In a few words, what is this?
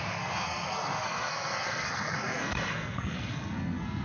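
jet airliner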